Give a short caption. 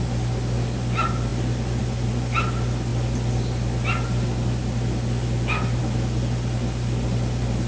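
A pet whining faintly.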